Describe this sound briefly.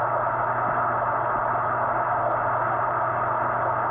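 Bath water heard through a camera held underwater: a steady, muffled hiss with a low hum.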